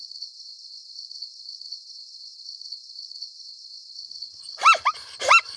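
A steady, pulsing high insect-like buzz, then a little before the end a quick run of short, high yelping barks from an animal, each rising and falling in pitch, about three or four a second.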